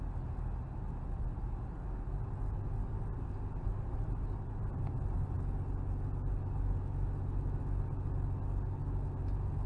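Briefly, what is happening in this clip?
A 1992 Toyota Aristo's 2JZ-GTE twin-turbo 3.0 L straight-six, with an Apexi performance exhaust, running under way, heard from inside the cabin over steady road noise.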